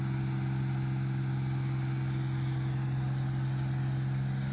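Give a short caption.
New Holland 8060 combine harvester running steadily as it crawls through a wet rice paddy, a constant low engine drone.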